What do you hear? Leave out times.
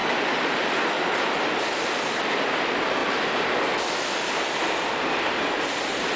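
New York City subway train (R46 cars) running along the platform in an underground station.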